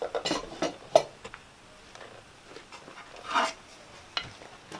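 Metal utensils clinking and scraping against a metal cooking pot and a plate while rice and peas is dished up. A quick run of sharp clinks comes in the first second or so, then one louder short scrape and a single knock later on.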